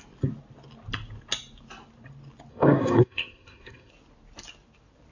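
Eating sounds: chewing Korean fried chicken, with scattered small clicks and crunches and one louder noise lasting about half a second, about two and a half seconds in.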